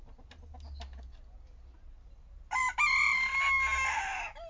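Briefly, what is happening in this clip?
Domestic chickens clucking and calling around a coop.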